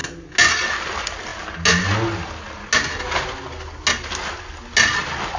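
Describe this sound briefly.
Kerupuk bawang crackers frying in hot oil in a wok.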